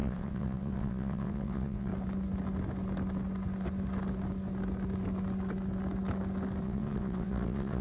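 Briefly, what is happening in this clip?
Speedboat engine running under way at a steady, unchanging hum, with wind buffeting the microphone.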